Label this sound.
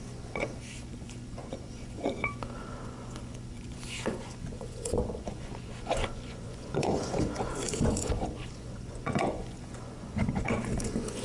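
wrench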